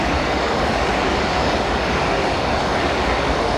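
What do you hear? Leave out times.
Small electric motors and gear drives of 1/14-scale RC construction machines running steadily, with a continuous mechanical whir and clatter.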